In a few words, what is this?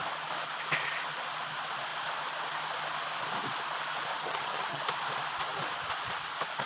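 construction work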